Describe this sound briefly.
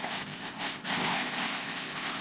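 Clear plastic packing bag crinkling and rustling in irregular bursts as it is handled and pulled off a weather station's sensor unit.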